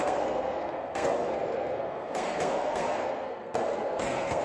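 Fireworks exploding in the sky: about seven sharp bangs at uneven intervals, a couple in quick pairs, over a steady loud background din.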